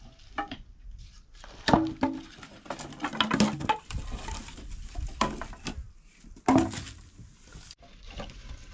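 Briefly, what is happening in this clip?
Irregular knocks and clinks of cooking pots, utensils and wood being handled.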